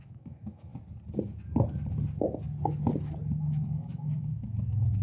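Baby macaques scuffling and scampering on a cloth mat, with a few soft taps and thumps between about one and two and a half seconds in. A low hum runs underneath and grows louder near the end.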